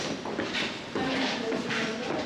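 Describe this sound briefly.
Footsteps of several people going down a stairwell, a quick, irregular clatter of shoes on the steps.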